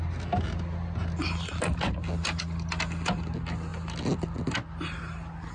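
A series of sharp clicks and knocks, about nine over five seconds, as the side-entry filler cushion of a fibreglass deck boat is handled and folded, over a steady low hum.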